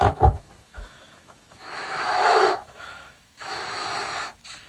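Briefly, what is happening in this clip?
Breath being blown into a red latex balloon by mouth.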